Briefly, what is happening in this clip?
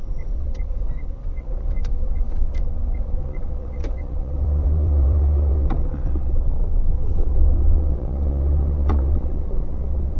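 Car cabin noise while driving slowly, recorded from inside: a steady low rumble of engine and tyres with occasional sharp knocks.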